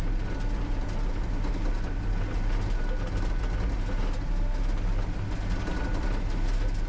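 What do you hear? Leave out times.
Sany SY35U mini excavator's diesel engine running steadily under working load, with a faint high whine that comes and goes.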